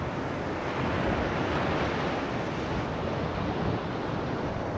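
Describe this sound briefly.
Sea waves breaking and washing up a sandy beach.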